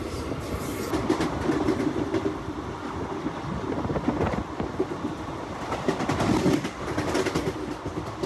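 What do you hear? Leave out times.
Express train coach running over the rails, heard from its open doorway.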